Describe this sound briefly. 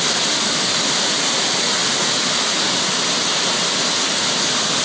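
Steady rush of a tall, wide waterfall pouring in many strands into its plunge pool.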